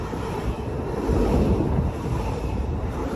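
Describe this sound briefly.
Long Island Rail Road commuter train running past close by: a loud, steady rumble and rush of wheels on rail, with a faint regular beat running through it.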